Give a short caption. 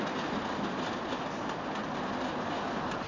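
Passing trains: a steady rumble and rattle of locomotives and coaches on the track.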